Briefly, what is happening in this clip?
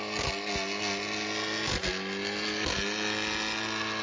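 Fiat 500 hatchback doing a stationary burnout.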